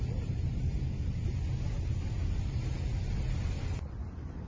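Steady low rumble and hiss of wind buffeting the microphone. About four seconds in, the hiss drops off abruptly and the rumble carries on more quietly.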